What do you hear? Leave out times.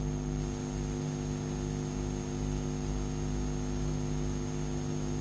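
Steady electrical mains hum with a buzz of low overtones, a thin high whine and faint hiss: the playback noise of a blank stretch of old videotape after the recording has ended.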